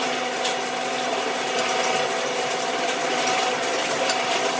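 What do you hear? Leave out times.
Bench drill press running steadily with a constant motor hum while its bit drills through square steel tubing, interrupted briefly a few times.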